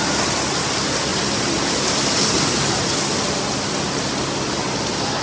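Steady rushing wash of noise from a swimming race in an indoor pool: water splashing, blurred with the hall's echoing din, easing slightly in the second half.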